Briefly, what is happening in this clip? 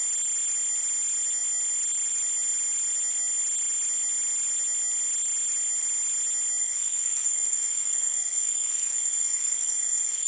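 A loud, steady high-pitched whine over hiss, unchanging throughout.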